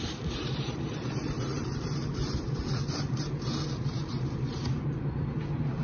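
Packing tape being peeled slowly off a cardboard box, a soft crackling run of small ticks, over a steady low hum.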